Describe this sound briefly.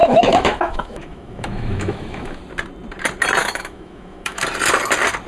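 Metal cutlery clinking and rattling as a hand rummages through a kitchen utensil drawer, in a few separate bursts with single clinks between.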